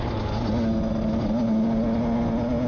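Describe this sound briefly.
Beta RR 50cc two-stroke engine running while the bike is ridden.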